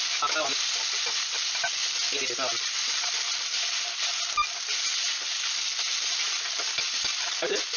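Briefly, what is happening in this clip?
Chopped onions, garlic and ginger-garlic paste frying in oil in a steel pan.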